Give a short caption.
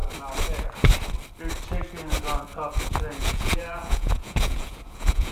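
Muffled handling noise from a covered microphone.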